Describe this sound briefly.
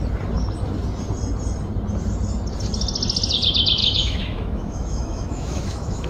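Birdsong.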